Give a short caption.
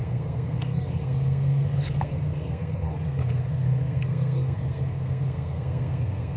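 Pet budgies giving short, faint high chirps now and then over a steady low hum.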